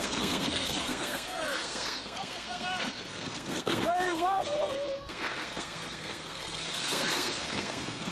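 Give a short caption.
Wind buffeting the camera microphone and a snowboard hissing and scraping over packed snow during a downhill run, with short shouts over it.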